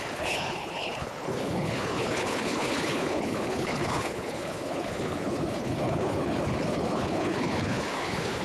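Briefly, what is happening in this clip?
Surf washing over a rocky reef shelf.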